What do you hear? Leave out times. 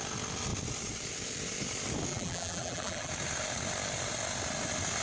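A live-diesel model locomotive's O.S. FS-26S model engine, running on diesel fuel, running steadily with the clutch engaged to drive the loco, with a steady high whine from its electric cooling fans.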